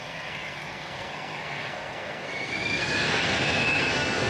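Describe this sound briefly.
Airliner engines: a fainter engine sound with shifting whines.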